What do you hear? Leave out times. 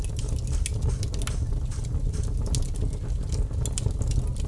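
Fire crackling: scattered sharp pops and snaps over a steady low rumble of background noise.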